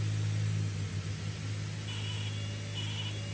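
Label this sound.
aircraft engine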